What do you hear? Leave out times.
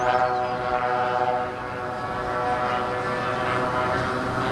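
Engines of a radio-controlled scale P-82 Twin Mustang in flight overhead.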